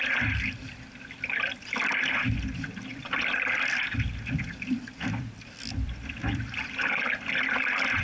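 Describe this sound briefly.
Canoe paddle strokes in lake water: a single-bladed paddle dipping and pulling.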